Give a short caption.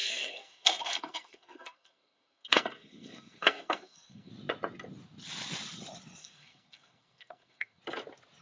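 Stainless steel camp cookware being handled and wiped out with paper towel: scattered metal clinks and knocks.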